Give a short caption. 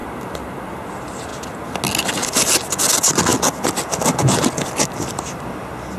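Fireworks going off.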